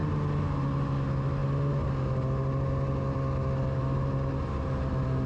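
Snowmobile engine running loud and steady at trail-riding speed, heard from the rider's own sled, its pitch easing slightly about one and a half seconds in.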